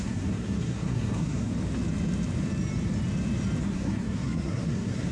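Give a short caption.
Cabin noise of a Boeing 737 Next Generation taking off: its CFM56-7B engines at takeoff thrust make a loud, steady, deep rumble through the takeoff roll and liftoff.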